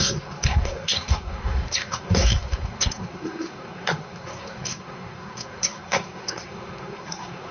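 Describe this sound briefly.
Close-up mouth sounds of someone eating chowmein noodles.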